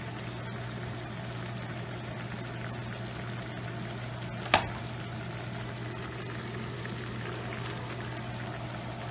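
Pan of butternut squash blossoms and greens boiling in water, a steady bubbling over a steady low hum. A single sharp click about four and a half seconds in, and the sound cuts off abruptly near the end.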